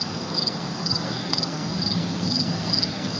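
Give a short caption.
Crickets chirping faintly in a steady, evenly pulsed high trill.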